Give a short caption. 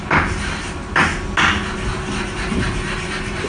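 Chalk writing on a chalkboard.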